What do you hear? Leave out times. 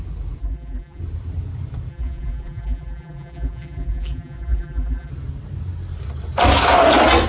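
A long paint scraper drawn slowly through thick wet acrylic across a canvas, very faint under a low hum.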